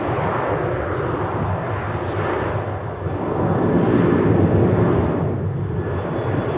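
Boeing 737 airliner's twin turbofan engines at takeoff thrust as it accelerates down the runway on its takeoff roll. A steady rushing engine noise that swells and fades in slow waves, loudest about four and a half seconds in.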